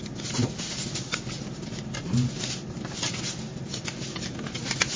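Beef sizzling and crackling on a charcoal tabletop grill, with light clicks of metal tongs and chopsticks. A short hum of a voice about two seconds in.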